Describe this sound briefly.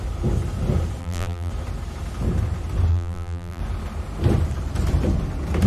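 London bus in motion heard from on board: steady engine and road rumble.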